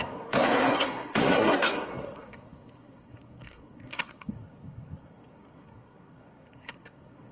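Pump-action shotgun fired in quick succession, shots under a second apart, each report trailing off in a ringing tail. After a pause, a single sharp metallic click as a shell is loaded from the side-saddle, then faint small clicks near the end.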